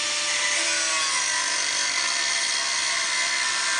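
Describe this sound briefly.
Angle grinder with a cut-off disc cutting a metal tube, a loud steady whine with grinding.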